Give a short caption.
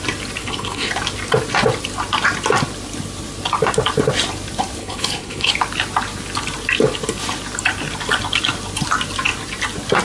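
A beagle eating from a slow-feeder bowl.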